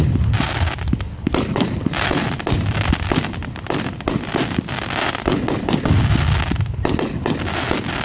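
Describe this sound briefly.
Fireworks display: a rapid, irregular run of aerial shell bursts and sharp reports with crackle.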